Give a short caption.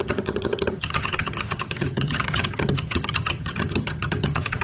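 Typing on 65% mechanical keyboards as a sound test, in several short takes with brief pauses between them. It starts on an ROG Falchion with Cherry MX Red linear switches. In the last part it is an ROG Falchion Ace with pre-lubed ROG NX Red switches, bottom foam and a metal plate, which gives a bright but fine typing sound.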